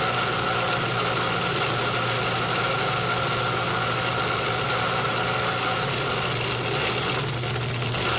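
An old countertop blender running steadily on its ice-crush setting, chopping sofrito vegetables (peppers, onion, cilantro, garlic) into small chunks. The loud, even motor hum cuts off suddenly at the very end.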